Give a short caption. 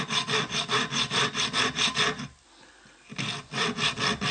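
Junior hacksaw cutting a thin metal strip clamped in a bench vice, trimming it to length: quick, even back-and-forth strokes.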